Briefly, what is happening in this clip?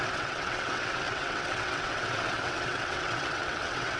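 Ultralight trike's engine and propeller running steadily in cruise flight, with a constant rush of wind over the airframe.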